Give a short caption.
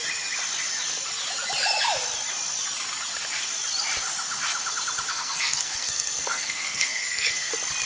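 Outdoor nature ambience: a steady high insect buzz.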